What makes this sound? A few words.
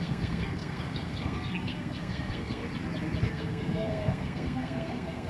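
outdoor ambience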